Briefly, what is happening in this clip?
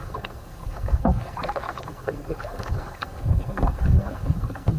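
Irregular knocks and bumps on a small outrigger boat as a handline is hauled in hand over hand.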